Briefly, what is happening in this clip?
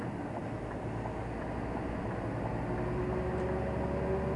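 Lorry cab interior as the truck rounds a roundabout and accelerates away: the diesel engine's low drone and road noise, growing louder as the speed rises, with a few faint clicks and rattles.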